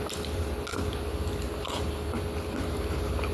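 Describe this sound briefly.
A person chewing ice cream and cone close to the microphone: faint, scattered mouth clicks, a couple of them sharper, over a low steady hum.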